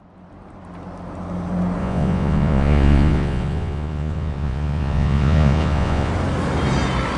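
A bus's engine runs as the bus drives past, fading in, peaking midway and easing off. Just at the end, a level-crossing warning bell starts ringing.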